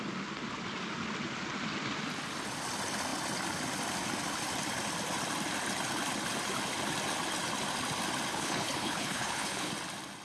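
Small mountain creek flowing, a steady rushing of water that fades out just before the end.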